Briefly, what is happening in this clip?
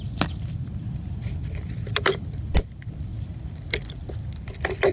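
Stone and gravel handling over a low steady rumble.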